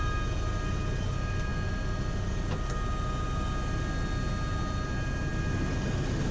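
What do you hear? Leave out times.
Helicopter in flight heard from inside the cabin: a steady engine and rotor drone with several high, steady whining tones.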